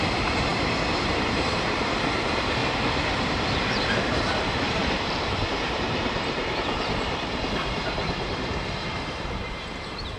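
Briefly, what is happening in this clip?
Freight train of Koki container flatcars running past at speed behind an electric locomotive.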